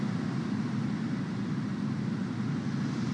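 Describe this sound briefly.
River rapids: a steady, unbroken rush of whitewater.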